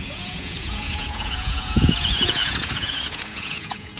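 Remote-controlled Lego Technic car driving past on concrete: its electric drive motor and plastic gears whir over the hiss of the tyres. It is loudest about two seconds in as it passes close by, then fades as it drives away.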